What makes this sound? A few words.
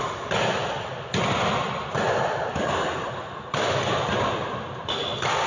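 badminton racket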